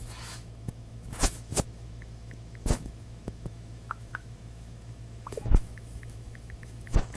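Tapping on a tablet's on-screen keyboard while typing chat messages: irregular short clicks and soft ticks, with about five or six much louder sharp clicks among them.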